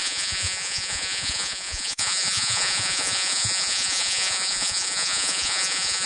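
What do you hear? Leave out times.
Cut-up sausage pieces sizzling steadily in hot vegetable oil in a frying pan.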